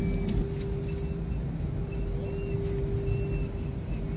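Airliner engine noise heard inside the cabin: a continuous low rumble with a steady hum. A few short high tones come and go over it.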